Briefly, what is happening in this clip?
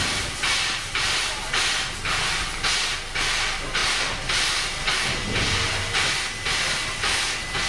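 NSW C36-class steam locomotive 3642 working a train away, its exhaust making a steady rhythm of chuffs with a hiss of steam.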